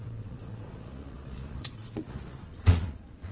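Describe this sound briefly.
Scattered sharp clicks and light metallic clinks of forceps and small parts being handled at a repair bench, over a steady low hum. The work is on a mouse's circuit board while its old click switches are swapped for silent ones.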